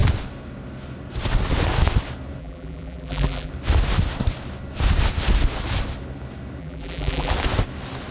Sound effects > Other
Ruffling Clothing Foley
I recorded myself ruffling and generally interacting with a heavy hoodie - it is a long clip with many performances.